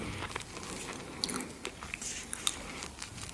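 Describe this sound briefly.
Close-miked ASMR eating sounds: a person chewing soft chocolate cream cake off a plastic spoon, with many small sharp mouth clicks and smacks.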